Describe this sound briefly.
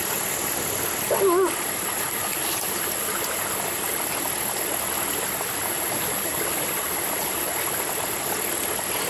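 Stream water running steadily.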